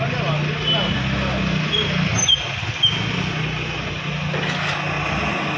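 Steady low motor hum with faint, indistinct voices in the background and a few short high chirps.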